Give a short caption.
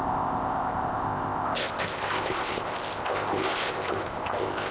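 A steady rush of outdoor wind and water noise.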